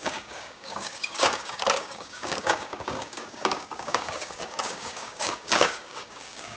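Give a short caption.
Plastic bag crinkling and a box being handled.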